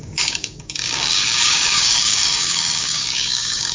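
Spinning fishing reel's ratchet clicking as it is turned by hand: a short burst of clicks about half a second in, then a steady, rapid clicking buzz from about a second in.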